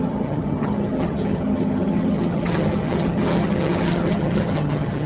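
Electric tram running on its rails, heard on board: a steady hum over a dense rumble, with a spell of rattling about two and a half seconds in.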